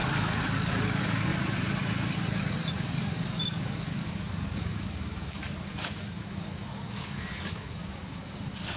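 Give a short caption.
Steady outdoor background noise.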